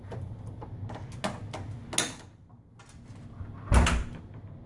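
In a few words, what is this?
thump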